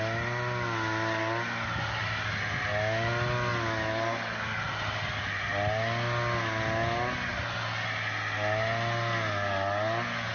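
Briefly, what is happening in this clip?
Petrol brush cutter, rigged as a homemade rice cutter, running hard as it is swung through standing rice.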